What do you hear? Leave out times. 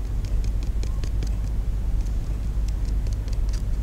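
Paper crackling as a small strip is folded and pressed between the fingers.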